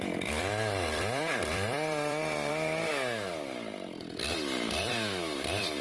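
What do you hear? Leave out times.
Stihl MS 661 chainsaw's two-stroke engine running at high revs while ripping along the length of a large log, its pitch dropping and rising again and again as the chain loads up in the cut and recovers.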